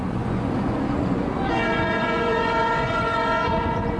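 EMD SD40-2 freight locomotive's air horn sounding one long blast of about two and a half seconds, starting a little under two seconds in, over a steady low rumble.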